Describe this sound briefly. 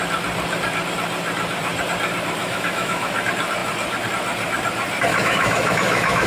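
Large band sawmill running with a steady machine hum.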